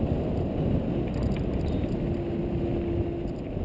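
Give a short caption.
Wind buffeting the microphone of a camera on a mountain bike riding down a dirt trail, mixed with the rumble of tyres on dirt and gravel.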